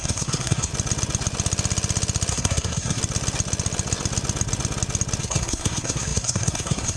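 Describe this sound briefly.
Ryobi petrol lawnmower's small four-stroke engine running steadily, unloaded, with an even rapid beat and no change in speed. The engine is smoky and, in the owner's view, not running as well as it should, which he puts down to a fuel leak from a dirty carburettor.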